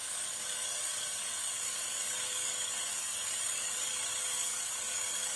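Harbor Freight Badland 2500 ATV winch, a 12-volt electric winch, running steadily under load as it reels in its steel wire rope: a constant, very loud motor-and-gear whine.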